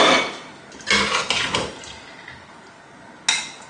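Dishes and a metal spoon clinking and knocking as food is dished up: a few separate knocks with short ringing, the loudest just after the start and a sharp click near the end.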